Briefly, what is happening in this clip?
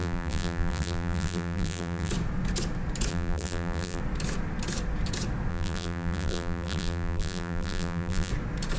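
Tip of a long kitchen knife making rapid, evenly spaced cuts through a folded thin white strip on a wooden cutting board.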